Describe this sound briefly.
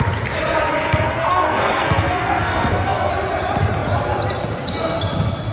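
Basketball game sounds in a large, echoing gym: a ball bouncing on the hardwood court while players and spectators call out.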